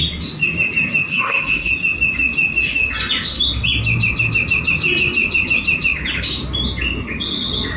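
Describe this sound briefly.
Several songbirds chirping and singing: quick trills of rapidly repeated notes and short chirps, one after another, over a faint low background hum.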